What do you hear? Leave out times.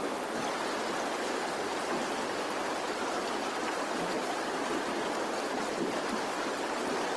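Shallow river water running over rocky riffles: a steady, even wash of flowing water.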